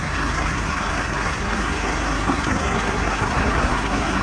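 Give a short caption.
Mercedes-Benz Sprinter 314 CDI diesel van idling steadily.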